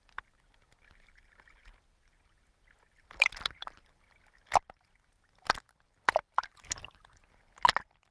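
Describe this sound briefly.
Small sea waves sloshing and slapping against a camera held at the water's surface, with irregular sharp splashes as it dips in and out.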